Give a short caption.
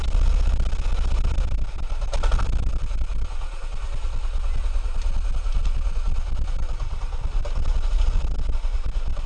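Small engine of a homemade off-road go-kart running loud and rough as the kart is driven over dirt.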